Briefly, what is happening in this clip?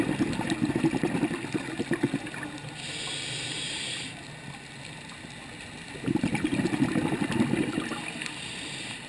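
A scuba diver's breathing through a regulator underwater.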